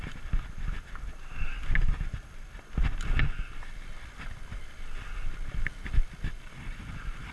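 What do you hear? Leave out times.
Framed Alaskan fat tire mountain bike rolling fast over a dirt singletrack trail: a steady low rumble of the tyres and wind buffeting the microphone, broken by frequent sharp knocks and rattles as the bike hits bumps.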